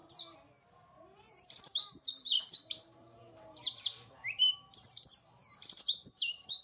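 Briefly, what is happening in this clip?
Female white-eye (pleci) call: quick bursts of high, sweeping chirps and twittering notes, broken by a couple of short pauses. It is the call used as a lure to set male white-eyes answering and singing.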